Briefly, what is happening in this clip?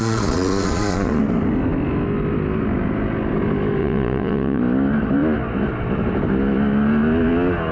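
Dirt bike engine ridden hard around a track, revving up and falling back over and over.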